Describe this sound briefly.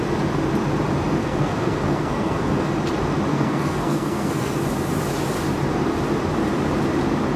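Steady, loud rumble of a fire hose stream spraying water onto a burning Chevy Avalanche pickup, over the fire engine's pump running steadily.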